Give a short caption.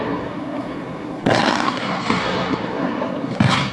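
Aerial fireworks shells bursting.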